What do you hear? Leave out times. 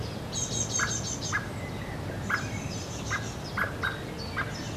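Garden birds calling.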